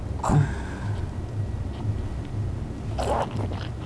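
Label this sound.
baby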